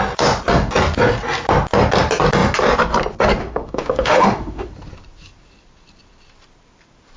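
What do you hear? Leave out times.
Old nails and wire pins being worked loose and pulled out of a wooden pinball playfield by hand.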